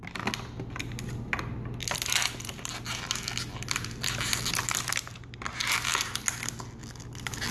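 Crinkly plastic toy packaging being crumpled and torn open, with many sharp crackles. It starts about two seconds in, pauses briefly a little after five seconds, then goes on until near the end.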